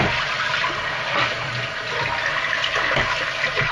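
Kitchen mixer tap running into a stainless-steel sink while hands are rinsed under the stream, with a few splashes; the water stops near the end.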